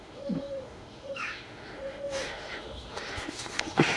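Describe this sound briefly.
A few short, low cooing calls from a bird, one dipping down in pitch, between soft rustling noises.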